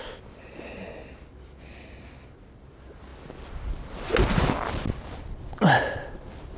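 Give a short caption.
A single golf iron shot.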